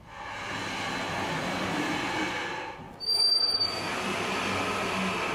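Vertical sliding chalkboard panels rolling in their frame as they are pushed up. The sound comes in two long pushes of about three and two seconds, and a brief high squeal comes at the start of the second, about three seconds in.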